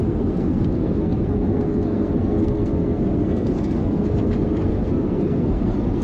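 Jet airliner cabin noise during descent: a steady low rush of the engines and airflow, with a constant hum running through it, heard from a window seat by the wing.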